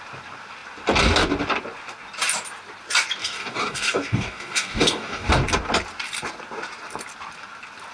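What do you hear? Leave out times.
Close handling noise from the recording device being picked up and moved: irregular knocks, scrapes and rustles right at the microphone.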